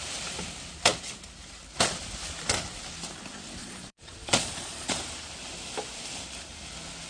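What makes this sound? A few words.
knocks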